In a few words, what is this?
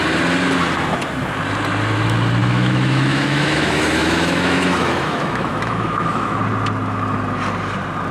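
car engine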